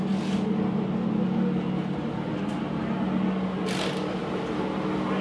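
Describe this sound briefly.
An engine running at a steady, unchanging pitch: a low hum with its overtones.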